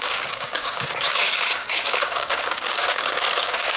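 Printed wrapping paper crinkling and rustling as hands pull it open inside a cardboard box: a dense run of crisp crackles.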